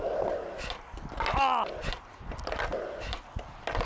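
Skateboard on concrete: a short stretch of wheels rolling and several sharp knocks of the board, with a brief loud cry from the skater about one and a half seconds in.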